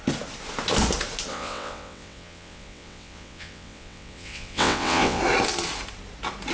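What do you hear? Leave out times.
A cardboard box being handled and opened by hand: a few knocks and taps.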